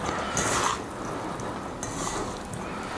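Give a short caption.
Bare hands tossing and squeezing chopped spinach, tomato, onion and grated cheese in a stainless steel bowl.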